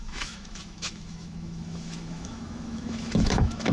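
Rustling, knocks and bumps of a person climbing out of a car's front seat, with a few heavy thumps about three and a half seconds in. A steady low hum runs underneath and shifts to a slightly higher pitch midway.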